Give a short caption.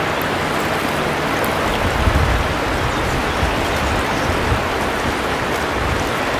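Shallow water running over a pebble shore.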